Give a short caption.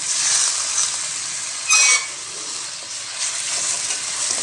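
Raw chicken pieces sizzling in hot oil and fried onions in a steel pot, the first searing (bhuna) of the just-added chicken, while a plastic spatula stirs them and scrapes and knocks against the pot.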